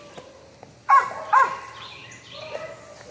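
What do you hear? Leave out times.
Cur dog barking treed at a squirrel up a tree.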